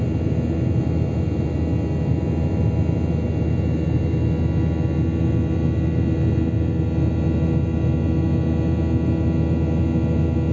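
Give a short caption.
Steady cabin noise inside an airliner in flight: the drone of the engines and rushing air, with several steady humming tones over it and no change in level.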